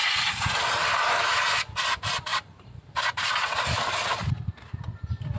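Aerosol brake cleaner sprayed onto a car's rear drum brake shoes and backing plate: a long steady hiss, then several short spurts about one and a half seconds in, and a last spray that stops about four seconds in.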